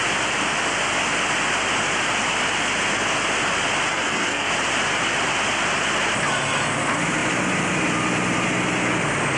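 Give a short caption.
Loud, steady rushing noise with no clear pitch.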